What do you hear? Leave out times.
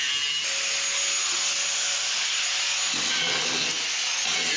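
Cut-off wheel tool (zip cut) cutting through the rusty sheet metal of a pickup's cab corner with a steady high whine.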